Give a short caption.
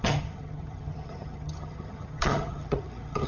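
Hard lobster shell knocking and cracking against a wooden cutting board while the lobster's parts are handled and twisted apart: several sharp knocks.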